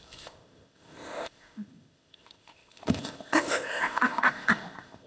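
Corgi chewing a bite of food taken from a hand: a few faint mouth clicks at first, then a run of loud wet chewing and smacking in the second half.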